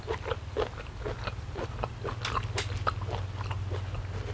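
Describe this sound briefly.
Close-up chewing of a mouthful of crunchy pork sai tan (spicy pork-tube salad): irregular crisp crunches and wet mouth clicks. A steady low hum runs underneath.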